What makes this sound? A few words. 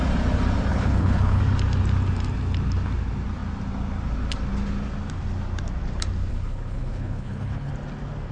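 vehicle engine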